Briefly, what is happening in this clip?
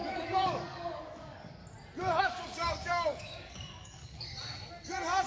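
A basketball dribbled repeatedly on a hardwood gym floor during play, with players' and spectators' voices calling out over it.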